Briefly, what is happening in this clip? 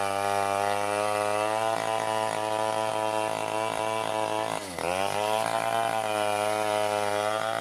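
Stihl two-stroke chainsaw running at high revs as it cuts through a mahogany log. Its pitch sags under load and briefly dips and recovers several times.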